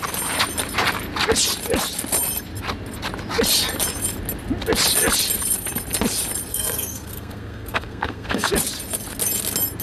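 Boxing gloves punching a filled RDX heavy bag in quick combinations: sharp thuds at irregular intervals, in flurries of several hits, with the bag's hanging chain jingling after many of them.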